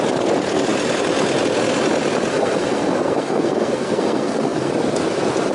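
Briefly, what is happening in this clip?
Moving motorbike traffic heard from the back of a scooter: a steady mix of small engines and tyre and road noise.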